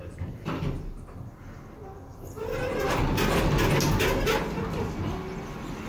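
Elevator doors sliding along their track on a hydraulic elevator, starting about two and a half seconds in with a run of clicks and rattles.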